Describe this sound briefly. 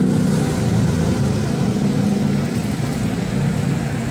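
A motor vehicle's engine passing by.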